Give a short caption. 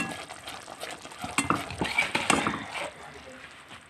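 Silicone spatula stirring ground dry coconut into hot sugar syrup in a kadhai.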